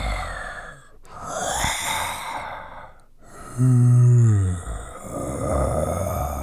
Sound effects > Animals
big monster
Monster moaning and breathing
horror, Monster, scary, woods